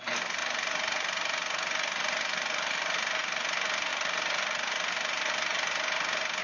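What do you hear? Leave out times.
Film projector running.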